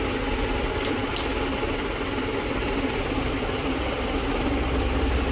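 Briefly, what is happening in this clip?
Steady low mechanical rumble, like an idling engine.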